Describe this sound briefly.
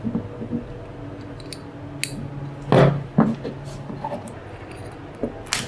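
Small metal engine-kit parts clicking and clinking as a steel shaft and small screws are handled and fitted into the engine base by hand, with a few sharper knocks.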